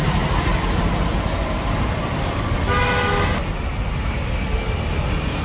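Steady road traffic running, with a vehicle horn sounding once, briefly, about two and a half seconds in.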